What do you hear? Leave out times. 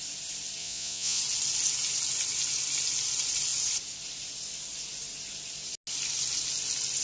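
Chicken pieces sizzling as they fry in oil in a non-stick wok.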